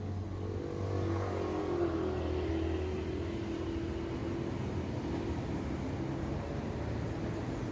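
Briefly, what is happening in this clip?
Tram running at the stop beside the track.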